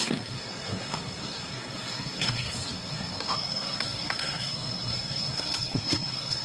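Thin split kindling sticks and feather sticks being set down and shifted against a split log, giving light wooden clicks and knocks every second or so. A steady high-pitched whine continues underneath.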